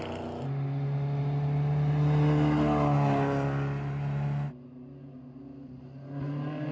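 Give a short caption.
Race cars accelerating hard past one after another, about seven in a row, each engine revving up through its gears as it swells in and fades away.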